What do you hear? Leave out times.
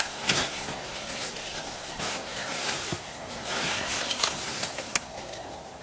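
Rustling of dry banana leaves and undergrowth as a person pushes through and works among the plants, coming in irregular bursts.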